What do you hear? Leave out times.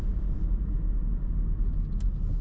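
Car interior road and engine noise picked up by a camera on the dashboard: a steady low rumble, with a few single sharp clicks.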